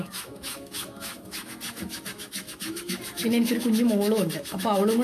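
A toothbrush scrubbing a cleaning paste into wet cotton cloth in quick, even back-and-forth strokes, several a second. A person's voice joins in from about halfway through.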